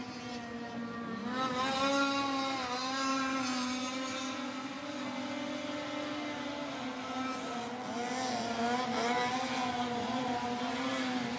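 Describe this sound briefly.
High-revving engine of a small racing craft skimming across the water, its pitch swinging up and down several times as the throttle is worked.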